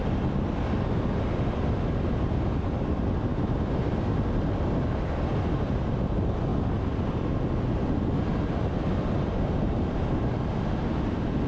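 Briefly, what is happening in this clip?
A car cruising steadily on a road, giving a constant low rumble of tyres and road noise that does not change throughout.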